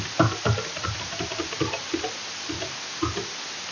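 Computer keyboard keys clicking in an irregular run of faint keystrokes as code is deleted and edited.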